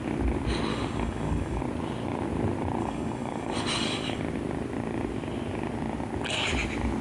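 Kittens purring steadily while being petted, with a few short rustles of handling, the loudest near the end.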